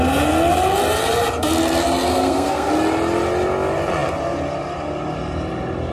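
Two cars launching off the start line of a drag strip at full throttle. Their engine pitch climbs, drops back at a gear change about one and a half seconds in, climbs again, then fades as the cars pull away down the track.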